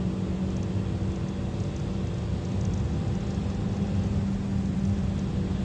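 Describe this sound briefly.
Kia cee'd GT's 1.6-litre turbocharged four-cylinder engine pulling hard, heard inside the cabin over tyre and road noise.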